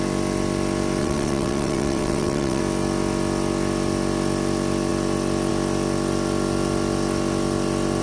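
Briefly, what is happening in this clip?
Clarke 100-litre, 14 CFM air compressor's motor and piston pump running steadily with a fast, even throb, working flat out to supply a sandblast cabinet. It cannot keep up with the air demand, and the motor risks overheating.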